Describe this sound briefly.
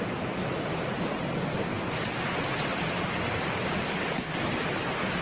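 Steady hiss of pouring rain and running water, broken a few times by short, sharp taps.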